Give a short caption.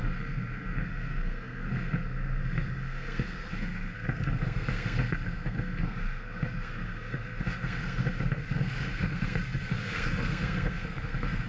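A vehicle's engine running steadily, with tyre and road noise, as it drives over the snow-covered race track.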